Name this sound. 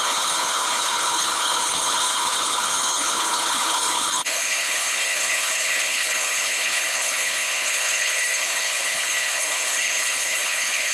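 air pump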